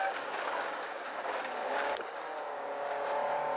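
Rally car's engine heard from inside the cabin at speed, under a loud rush of tyre and road noise. About two and a half seconds in, the engine note comes through clearly and its pitch falls steadily as the revs drop.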